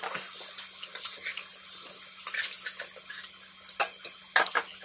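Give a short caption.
Meat frying in a black iron kadai over a wood fire: a steady sizzle with scattered crackles and pops.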